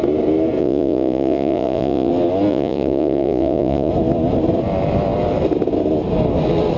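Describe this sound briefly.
Honda ATC 250R three-wheeler's two-stroke single-cylinder engine under way on a dirt track, its pitch rising and falling over and over as the throttle is opened and closed.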